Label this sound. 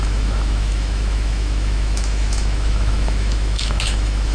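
computer keyboard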